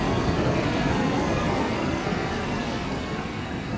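Steady wash of ocean surf breaking on a sandy beach, mixed with wind rumbling on the microphone.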